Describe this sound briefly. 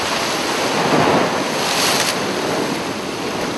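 Ocean waves washing onto the shore.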